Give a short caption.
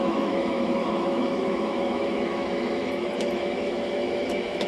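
Electric motor and gear whine of an LGB garden-railway model RhB electric locomotive hauling its coaches, with the wheels rolling on the rails, a steady hum growing gradually fainter as the train moves away.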